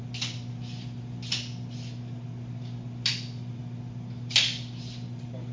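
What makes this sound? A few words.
handled object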